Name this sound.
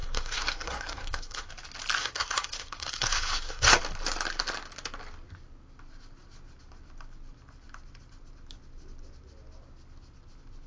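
foil wrapper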